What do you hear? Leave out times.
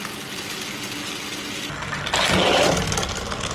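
Small electric motor of a battery-powered toy bus whirring as the bus runs along plastic track.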